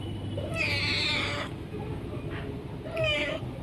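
A calico cat meowing twice: one long meow about a second in and a shorter one near the end.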